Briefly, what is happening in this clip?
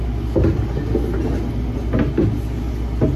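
A utensil knocking against a frying pan as pieces of browning chicken are turned.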